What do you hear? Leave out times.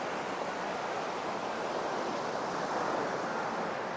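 Ocean surf breaking on a sandy beach.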